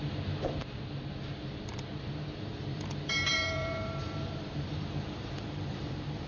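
Workshop machinery running with a steady low hum, with a few light knocks and one ringing clang of struck metal about three seconds in.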